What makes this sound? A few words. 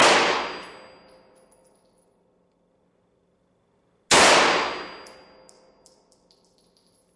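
gunshot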